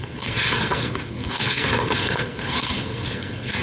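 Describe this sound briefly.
Pages of a paper guidebook being turned by hand, with soft, scattered paper rustles and flicks.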